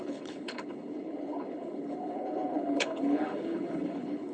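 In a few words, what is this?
sewing machine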